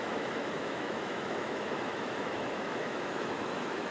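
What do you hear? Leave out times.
Shallow, fast river rushing over stones and around boulders: a steady, even rush of water that does not change.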